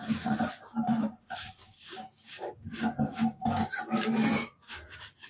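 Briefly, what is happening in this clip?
Greasy metal mesh filter from a kitchen chimney, sprayed with kerosene, being scrubbed by hand at the sink.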